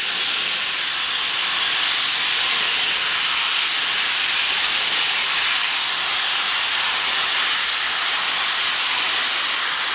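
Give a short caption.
LMS Stanier Black Five 4-6-0 No. 5025 letting off a loud, steady hiss of escaping steam, with no exhaust beats.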